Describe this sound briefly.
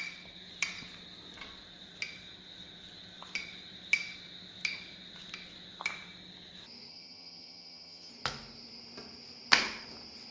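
Sharp knocks on a granite counter as parotta dough is rolled out and stretched.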